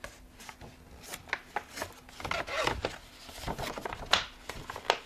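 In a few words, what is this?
plastic bag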